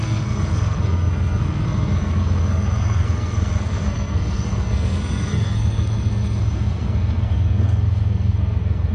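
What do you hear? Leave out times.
BNSF diesel locomotives and a double-stack container train passing close by, a loud, steady low engine drone mixed with wheel and rail noise.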